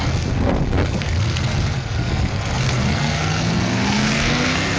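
Several V8 demolition-derby cars running and revving together, loud, with one engine's pitch rising steadily over the last couple of seconds as it is revved.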